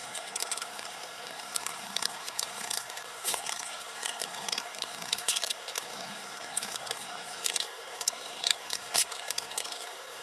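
Small Phillips screwdriver backing the screws out of a laptop's plastic bottom case: irregular small clicks and scrapes of the bit in the screw heads, over a steady faint hum.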